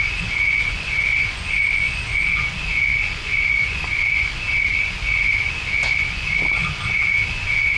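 A cricket chirping steadily, a short, even chirp repeating a little under twice a second over a faint low hum.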